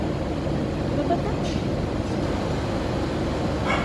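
A steady, loud low rumble of background noise, with faint voices over it.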